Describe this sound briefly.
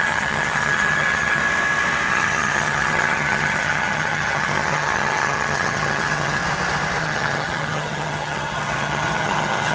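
Single-cylinder Jiang Dong diesel engine running steadily under load, driving a rice huller through V-belts, with the whir of the huller milling grain.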